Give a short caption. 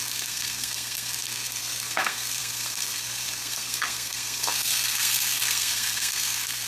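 Chicken pieces sizzling steadily as they brown in a nonstick frying pan, while a spatula turns them, with three sharp clicks of the utensil against the pan.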